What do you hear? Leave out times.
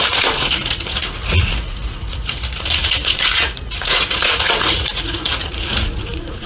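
Plastic trading-card pack wrappers crinkling and tearing in repeated bursts as packs are opened and the cards are handled.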